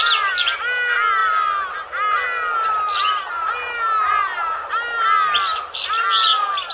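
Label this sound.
bird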